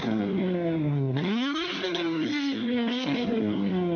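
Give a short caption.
A BMW M car's engine revving hard and unevenly through a burnout.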